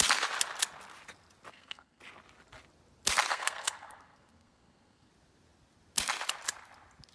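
Three shots from a Remington Model 12A pump-action .22 rifle, about three seconds apart. Each is a sharp crack followed by a short rattle of clicks.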